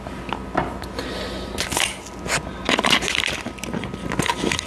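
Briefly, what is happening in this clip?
Handling noise from a phone being pushed and re-secured on its tripod right at the microphone: scattered clicks, knocks and rustles.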